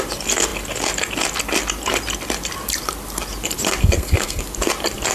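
Close-miked chewing of a crunchy bite of raw fresh food, with sharp crunches coming several times a second. A few dull low bumps come about four seconds in.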